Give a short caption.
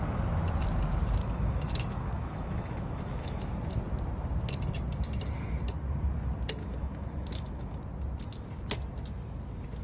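Steel tractor tire chain links clinking and jangling as the chain is pulled tight with a chain-tensioning lever tool and a spring tensioner leg is hooked on. There are scattered sharp metal clicks over a steady low rumble.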